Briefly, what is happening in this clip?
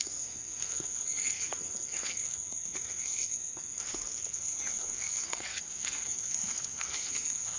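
A steady, high-pitched drone of night insects, held without a break, with scattered rustles and steps through undergrowth.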